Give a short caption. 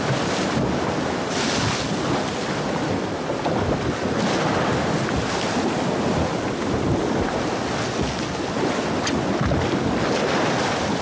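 Sea waves washing in against the shore, with steady wind buffeting the microphone.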